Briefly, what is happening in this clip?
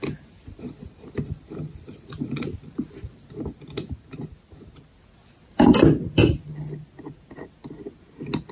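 Light metallic clicks and scrapes of a flathead screwdriver and small brass jets being worked out of a two-barrel carburetor body.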